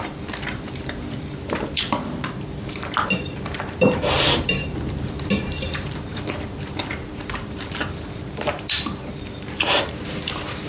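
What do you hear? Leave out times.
Metal fork and chopsticks clinking and scraping on a ceramic plate as creamy carbonara fettuccine is twirled up, in scattered sharp clicks, with wet slurping and chewing of the sauce-coated noodles between them.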